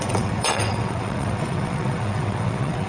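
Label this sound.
spoon and pan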